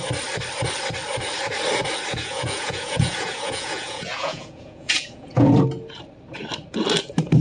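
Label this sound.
water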